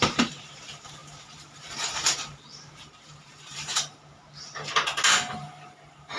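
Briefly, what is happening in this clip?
Kitchen handling clatter: dishes and cooking utensils knocked and set down in several separate knocks and scrapes.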